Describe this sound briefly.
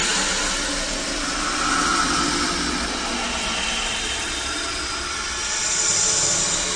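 Steady hissing noise that swells and fades gently, with no clear tone or beat.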